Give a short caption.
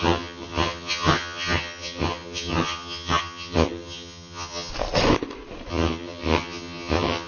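Close-up biting and chewing of packed, frosty crushed ice: a dense, irregular run of crisp crunches and crackles.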